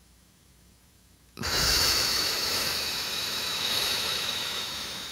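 A woman's long, airy breath out, close to the microphone, starting suddenly about one and a half seconds in and fading away over about four seconds.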